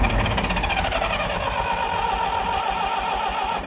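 Starter motor cranking the John Deere 717 tractor's diesel engine, with a fast even chuffing pulse and a wavering starter whine; the engine will not keep running on its own. The sound drops away suddenly near the end.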